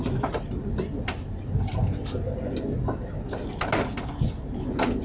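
Low murmur of voices from a crowd, with scattered small clicks and knocks. One sharp knock about three and a half seconds in.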